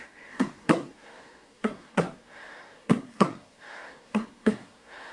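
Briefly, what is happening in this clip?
Soft handling noises of pen and paper.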